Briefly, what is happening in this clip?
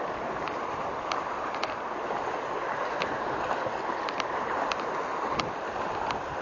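Small sea waves washing over a rocky shoreline: a steady rushing of water, with scattered faint ticks from water splashing among the rocks.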